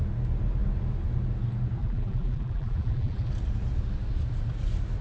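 Steady low rumble of a Kia Carnival minivan driving on a city street, its road and engine noise heard from inside the cabin.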